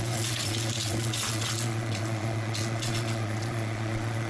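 Small metal pieces of costume jewelry clinking against one another as they are handled and sorted, with a run of light clicks mostly in the first two seconds. A steady low hum runs underneath.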